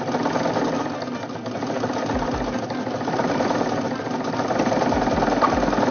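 Vintage Nelco sewing machine running under its electric motor, a steady mechanical whir, getting a little louder in the second half. The motor's sleeve bearing has just been oiled after being found dry.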